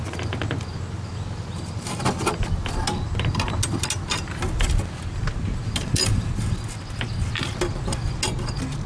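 Scattered small metal clicks and taps as a wrench loosens and removes the bolt holding the gas orifice on a propane camper fridge's burner, over a steady low hum.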